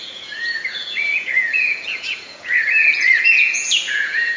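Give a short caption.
Several songbirds chirping and singing in overlapping, varied phrases.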